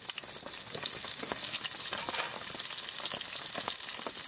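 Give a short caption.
Pieces of meat frying in a small pan on a wood stove, a steady loud sizzle, with tongs clicking against the pan as the pieces are turned.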